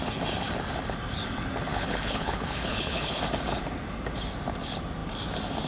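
HSP Pangolin RC rock crawler's electric motor and geared drivetrain whirring in several short throttle bursts as it crawls over rocks.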